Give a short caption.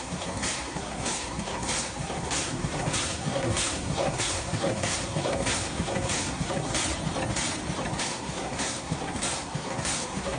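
High-speed sugar powder packing machine running steadily.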